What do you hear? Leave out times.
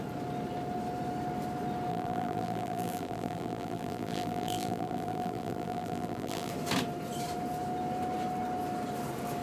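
Volvo B7TL double-decker bus at a standstill, heard from the lower saloon: its rear-mounted six-cylinder diesel idles as a steady rumble.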